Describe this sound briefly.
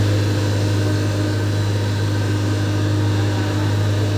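Sugar pulverizer grinding mill running steadily, a loud continuous machine noise over a strong low steady hum.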